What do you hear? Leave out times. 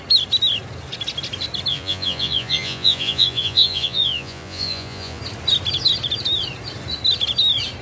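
Javan grey-throated white-eye (opior jawa) singing.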